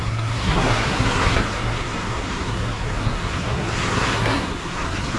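Sea waves washing onto a sandy beach, swelling about half a second in and again around three and a half seconds in, with wind buffeting the microphone and a steady low hum underneath.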